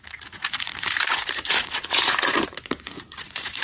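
Foil wrapper of a Yu-Gi-Oh booster pack crinkling and tearing as it is opened: a dense run of crackling with scattered sharp clicks, loudest about one and a half to two and a half seconds in.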